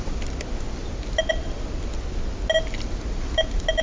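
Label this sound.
metal detector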